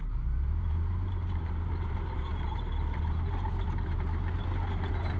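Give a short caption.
Dump truck's diesel engine running steadily while it tips its load of dirt.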